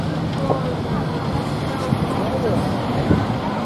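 Indistinct chatter of several people over a steady low rumble, with wind buffeting the microphone.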